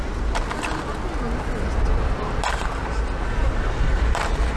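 A metal spoon clicking four times against a plastic tub and the crepe as blueberries are scooped out, over a steady low street rumble.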